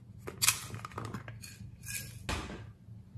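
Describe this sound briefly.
Hands handling plastic slime containers and toys.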